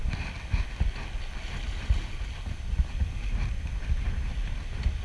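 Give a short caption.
Wind rumbling on the microphone over sea washing against a rocky shore, with a spinning reel being wound in now and then as a lure is retrieved.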